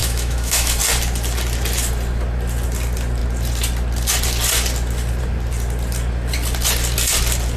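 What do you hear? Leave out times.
Foil trading-card pack wrappers being torn open and crinkled, with cards handled.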